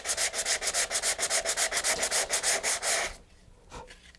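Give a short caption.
Medium-grit sandpaper on a flat block rubbed in quick, even back-and-forth strokes over a CA-glue-stiffened paper rocket transition, sanding off the overlapping seam.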